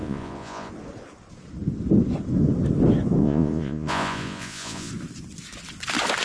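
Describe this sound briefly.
Gusty wind and small waves washing onto a sandy beach, with a few short honking calls.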